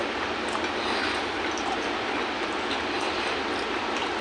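A steady hiss with a few faint clicks and smacks of eating by hand: chewing and fingers picking up rice.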